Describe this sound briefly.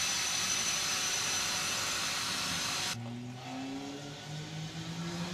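A car engine on the road speeding up.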